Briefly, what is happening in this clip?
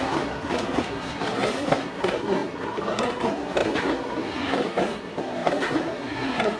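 Model-railroad empty log train rolling close past: a rapid, uneven run of clicks and rattles from the cars' wheels on the track.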